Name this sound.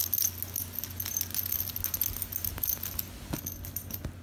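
metal jingling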